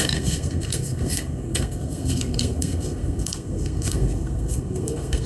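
Small slips of paper being folded and creased by hand, a faint irregular crinkling with scattered soft clicks and a brief louder rustle near the end.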